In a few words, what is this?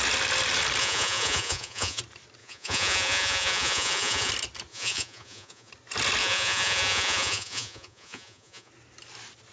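quilting machine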